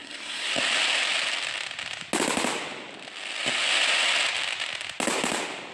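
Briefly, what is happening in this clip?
Fireworks display.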